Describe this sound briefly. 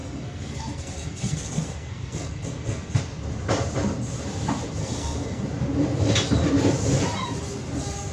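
Passenger train carriage in motion, heard from inside.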